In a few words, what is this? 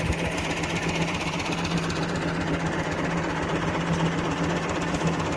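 tractor engine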